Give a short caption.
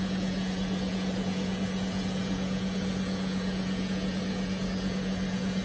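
Steady low machine hum, one unchanging tone over a soft even hiss.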